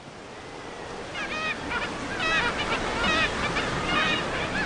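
Breaking sea surf hissing and rushing, fading in, with gulls calling repeatedly over it from about a second in.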